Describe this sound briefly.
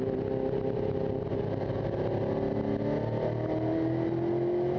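1973 Ford XA Falcon Coupe race car's engine heard from inside the cabin at racing speed. Its pitch rises and falls repeatedly as it accelerates out of corners and lifts for the next one.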